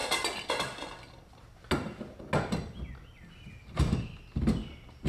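Native Sidekick kayak cart's stainless steel bar being slid and pushed into its mount in the plastic kayak hull, freshly waxed so it goes in smoothly. Light rattling at first, then about five hollow knocks as the bar seats and is shifted.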